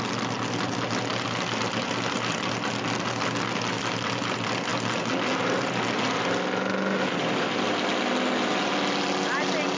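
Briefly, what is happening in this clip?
NASCAR stock car V8 engines running loudly on pit road, their pitch rising and falling as cars move.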